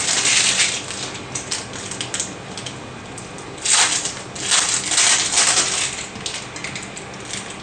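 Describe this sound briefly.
Crab sticks being handled and cut up by hand.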